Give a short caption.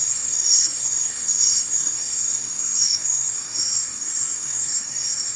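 Insects chirping steadily in a high, evenly pulsed rhythm.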